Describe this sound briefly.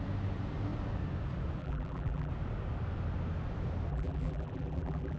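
Motorcycle taxi riding through city traffic: a steady low rumble of engine, tyre and wind noise that keeps an even level throughout.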